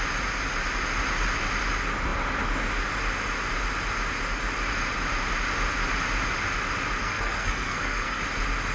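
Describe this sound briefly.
Motorcycle riding along at steady road speed: engine running under a constant rush of wind over the helmet-mounted microphone.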